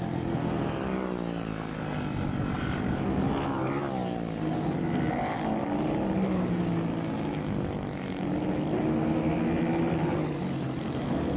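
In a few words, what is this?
motorcycle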